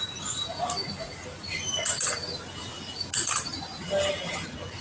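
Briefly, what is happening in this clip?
Sharp computer clicks.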